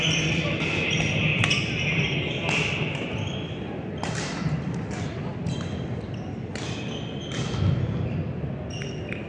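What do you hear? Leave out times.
A doubles rally in a racket sport inside a large hall.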